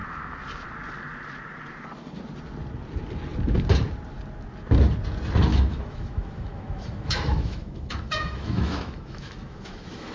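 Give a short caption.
Plastic hull of an Ultraskiff 360 round boat being rolled on its edge over a guardrail and along a gravel path, knocking, thumping and scraping irregularly.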